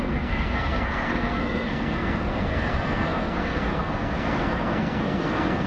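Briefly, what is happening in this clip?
Airbus A320-200 airliner on landing approach with gear and flaps down, its twin jet engines running at approach power. A steady, loud rumble with a high whine that slowly drops in pitch as the plane passes.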